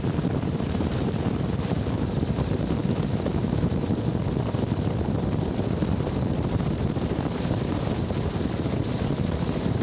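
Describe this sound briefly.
Loud wind buffeting the microphone and rushing water from motorboats running at speed.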